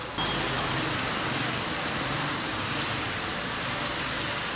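Steady city street noise with road traffic running, stepping up abruptly about half a second in.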